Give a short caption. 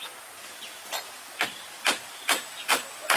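Claw hammer driving a nail through a thick wooden plank into a wooden-pole gate frame.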